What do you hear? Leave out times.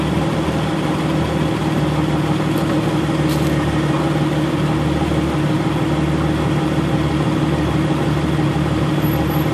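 Vehicle engine idling steadily, a low, even hum that does not rise or fall.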